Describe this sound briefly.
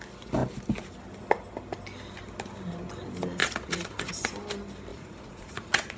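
Tarot cards being handled and shuffled: scattered short, sharp taps and snaps of cards over a faint steady low hum.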